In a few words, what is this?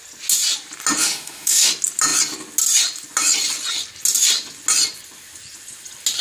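ladle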